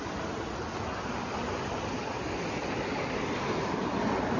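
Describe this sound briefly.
Steady rushing of flowing water, an even loud noise without breaks.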